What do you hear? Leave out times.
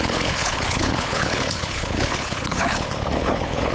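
Two-stroke enduro motorcycle engine being ridden hard over a rough forest trail, the throttle constantly opening and closing so the revs rise and fall, heard from on the bike.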